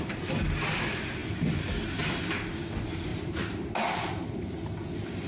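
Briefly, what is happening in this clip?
Steel drywall taping knife scraping and clacking against a mud pan: a string of scattered knocks and scrapes.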